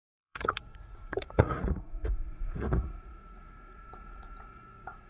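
Water sloshing with several sharp knocks, heard muffled from underwater inside a bucket, then settling into a quieter steady hum.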